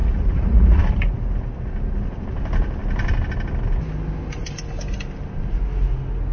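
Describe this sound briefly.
Four-wheel drive travelling along a sandy dune track, heard from inside the cabin: a steady low rumble of engine and tyres, with scattered short rattles and knocks over the bumps.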